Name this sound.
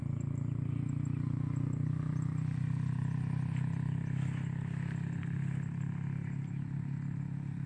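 engine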